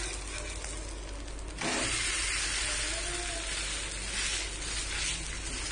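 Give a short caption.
Ragi and drumstick-leaf adai frying in oil on a cast-iron tawa, sizzling steadily, with a metal spatula scraping and clicking against the pan.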